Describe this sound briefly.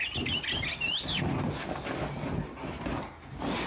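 A plush bird toy gives out a string of quick bird-like chirps.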